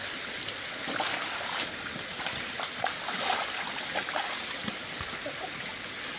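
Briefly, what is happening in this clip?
Water running and trickling with a few light knocks.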